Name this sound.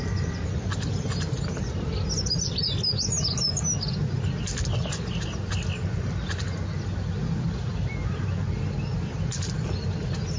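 songbird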